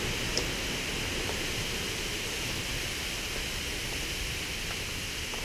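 Steady rushing of a waterfall's falling water, an even hiss over a low rumble, with a few faint footfalls on a gravel path.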